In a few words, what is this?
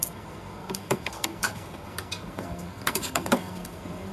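metal utensils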